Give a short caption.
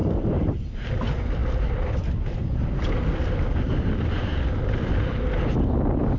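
Wind rushing over the microphone of a mountain bike descending a dirt trail, with the tyres running over the ground, in a continuous loud rush with brief dips.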